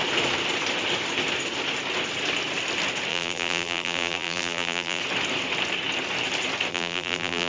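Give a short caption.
Hail coming down hard: hailstones hitting in a dense, steady patter of countless small ticks.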